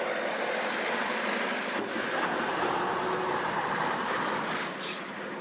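Steady rushing noise of a passing vehicle, easing off a little near the end.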